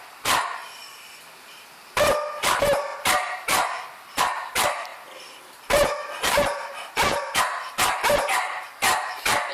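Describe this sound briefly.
A dog barking again and again.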